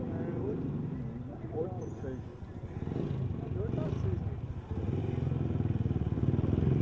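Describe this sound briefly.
Street ambience.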